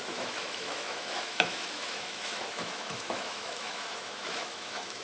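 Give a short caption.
Ground chicken and vegetables sizzling in a skillet with soy sauce and hoisin sauce while being stirred with a wooden spoon.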